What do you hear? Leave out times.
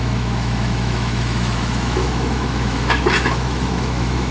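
SANY SY55C mini excavator's diesel engine running steadily as it digs mud, with scattered short sharp knocks and clanks from the working machine.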